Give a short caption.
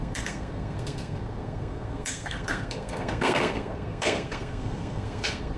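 Small items being handled by hand: irregular clicks, clinks and rustles of plastic packaging and small metal hardware.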